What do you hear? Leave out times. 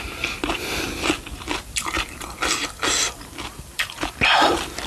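A person chewing a mouthful of food close to the microphone.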